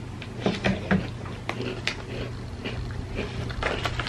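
Close-up snack eating: scattered small crunches and clicks of chewing and handling snacks at irregular times, over a faint steady low hum.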